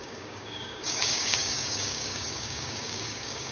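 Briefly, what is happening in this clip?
Pakora batter deep-frying in hot oil in a kadhai: a faint sizzle with a few pops.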